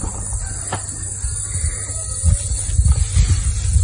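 Outdoor field ambience: an uneven low rumble of wind on the microphone under a steady high hiss of insects in the grass.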